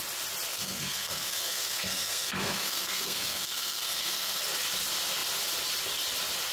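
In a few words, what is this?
frying food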